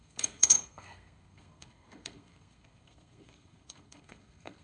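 Two sharp metallic clinks about half a second in, from a socket wrench and its extension being handled against the mower's engine parts, then faint scattered ticks and clicks as the air filter housing is handled.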